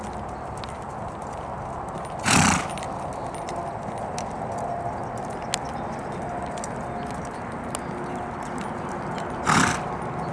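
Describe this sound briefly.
Rocky Mountain Horse gelding's hooves falling on a dirt arena in its four-beat saddle gait, soft footfalls.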